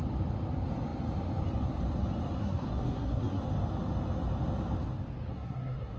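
Street traffic: a steady low rumble of passing vehicles, easing off a little near the end.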